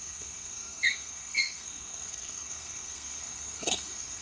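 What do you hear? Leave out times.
Tropical forest ambience.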